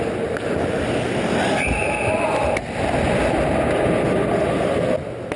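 Ice hockey rink noise with players' voices. A referee's whistle blows one steady blast of about a second, a little over one and a half seconds in, stopping play after a goal.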